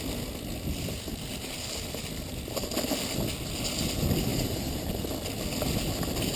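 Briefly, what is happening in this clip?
Mountain bike descending a rough, chunky trail: a continuous rumble of tyres over dirt and leaves mixed with wind buffeting the microphone, with scattered clicks and rattles from the bike over the bumps.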